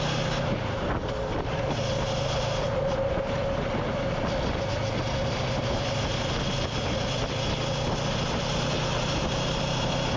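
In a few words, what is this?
vehicle engine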